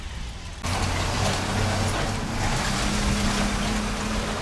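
Street traffic: a motor vehicle's engine running close by with a steady low hum, over road noise that comes in abruptly about a second in.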